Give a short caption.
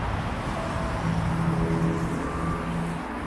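City street traffic.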